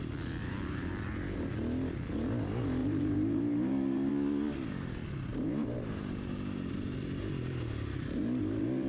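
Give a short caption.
Dirt bike engine heard from the rider's onboard camera while lapping a motocross track under hard throttle.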